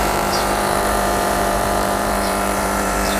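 An espresso machine's pump switches on just after the start and hums steadily as it forces hot water through loose red tea leaves in the portafilter, extracting tea.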